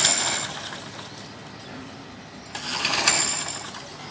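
Petrol engine of a Hayter walk-behind rotary lawnmower running steadily after being repaired, with two louder swells, near the start and about three seconds in.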